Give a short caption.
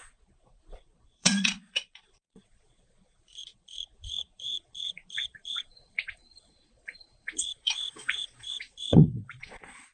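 Chef's knife slicing a shiitake mushroom on a wooden cutting board: a run of crisp cuts and knocks on the wood.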